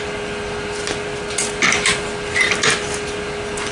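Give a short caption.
Small brass fastener parts clicking onto the steel setting die of a hand press.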